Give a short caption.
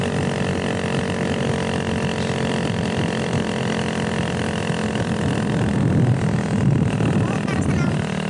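Motorcycle engine running steadily while riding.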